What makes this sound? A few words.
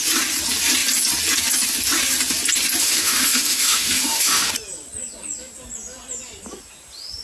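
stirring pan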